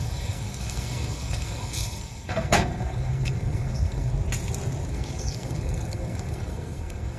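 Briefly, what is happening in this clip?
Picanha steaks and butter baste sizzling faintly on a charcoal grill fire, over a steady low rumble.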